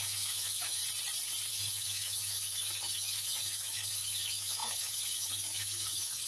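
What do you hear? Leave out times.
Chicken wings sizzling in hot oil in a skillet, a steady hiss with occasional small pops and spatters.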